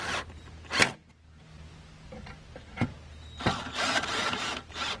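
Milwaukee M12 cordless drill/driver running in short bursts as it drives the screws of an outdoor outlet's weatherproof cover. There are sharp clicks about one second and three seconds in.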